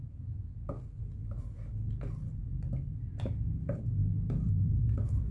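A metal spatula beating thick, sticky martabak batter in a plastic tub, each stroke a short click or tap against the tub, about one to two a second; the batter is being worked until smooth and glossy. Under it, a low rumble grows steadily louder.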